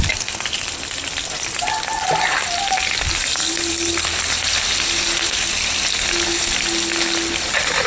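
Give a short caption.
Beaten eggs with tomato, onion and garlic sizzling steadily in hot oil in a metal pan, with a metal spatula clicking and scraping against the pan as it stirs. A few dull low thumps come at intervals.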